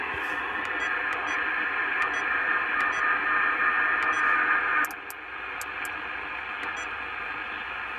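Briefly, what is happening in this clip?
27 MHz CB transceiver in USB sideband mode hissing with band noise and faint steady whistles while its channel knob is clicked through the frequencies.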